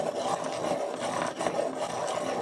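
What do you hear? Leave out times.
Derwent pencil sharpener grinding the point of a blunt wood-cased coloured pencil: a continuous rasping grind with a couple of brief breaks.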